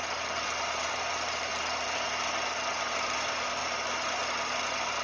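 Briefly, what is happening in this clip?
Steady machine-like hum and hiss with a few constant tones, unchanging throughout. It is a noise bed under silent film, not sound from the pottery work shown.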